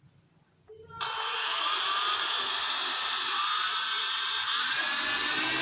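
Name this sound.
RC helicopter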